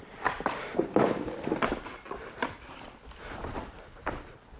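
Footsteps crunching over loose rubble and broken stone, with chunks clattering underfoot in an uneven stream of crunches, the sharpest about a second in.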